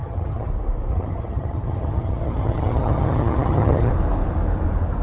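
A road vehicle passing by on the street. Its engine and tyre noise swells to a peak about three and a half seconds in, then fades away over a steady low rumble.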